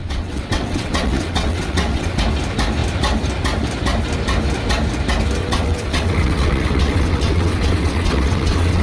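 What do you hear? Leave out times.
Antique hit-and-miss gas engines running.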